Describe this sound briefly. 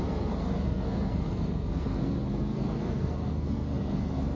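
Motorcycle engine running under way, its pitch rising and falling with throttle and gear changes.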